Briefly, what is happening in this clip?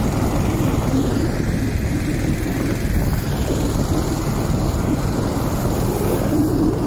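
Engine of a motosobaka, a small tracked motor tow, running steadily under load as it pulls a sled through snow.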